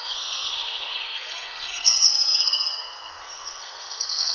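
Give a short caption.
Songbirds singing along the lane.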